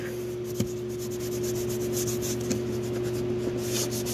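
A small adhesion-promoter pad rubbed back and forth over a textured plastic car door panel, making repeated quick scratchy strokes over a steady low hum, with a single light click about a second in.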